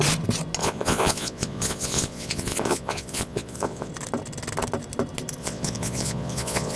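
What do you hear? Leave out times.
Handling noise from reassembling a guitar overdrive pedal: irregular small clicks, taps and light metallic clinks as the circuit board, wiring and jacks are fitted into its folded anodized aluminum enclosure.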